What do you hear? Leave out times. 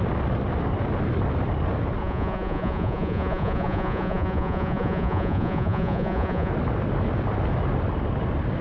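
Steady, loud wind rumble on the microphone of a camera moving at road speed, heaviest in the low end, with no distinct events.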